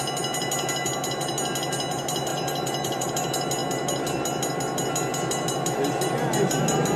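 EMD GP7 diesel locomotive's engine running at idle with a steady drone and rattle, its pitch rising near the end as the engine is throttled up to move off.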